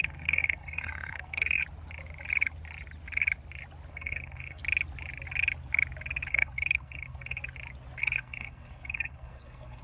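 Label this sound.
frog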